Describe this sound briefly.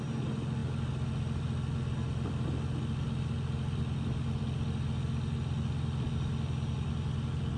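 Steady low engine drone aboard a small car ferry under way.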